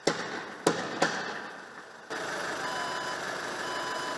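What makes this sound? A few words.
bangs, reversing alarm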